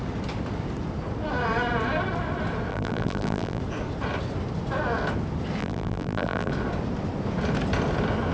Fläsch, Schweiz - Wind in einem Holzschopf
WIND, KNARREN, AUTOPASSAGE
NOVEMBER 1998
Fläsch, Switzerland, 14 November 1998